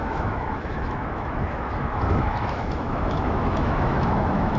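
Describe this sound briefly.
Road traffic heard from a bicycle: cars and heavier vehicles running past.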